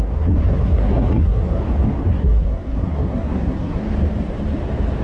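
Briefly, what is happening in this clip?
Water rushing and splashing around a log flume boat as it floats through the channel, with wind buffeting the microphone.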